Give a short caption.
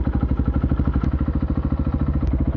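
Dual-sport motorcycle's engine idling at low speed with an even, rapid beat of firing pulses.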